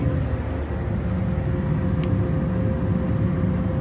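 Self-propelled crop sprayer running while driving and spraying, heard from inside the cab: a steady engine and driveline rumble with a faint steady whine, and one short click a little over two seconds in.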